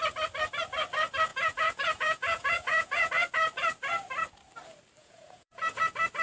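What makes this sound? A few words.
junglefowl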